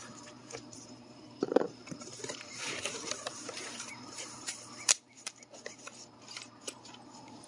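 Cardboard shipping box being handled and opened: flaps folded back and cardboard and foam packing rubbing and scraping, with scattered clicks, the sharpest about five seconds in.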